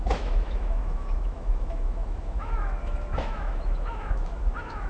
Saléchan, France - Saléchan début 2015
Mountain atmosphere, goats' bells, crows, dog barking and remote cars passing by.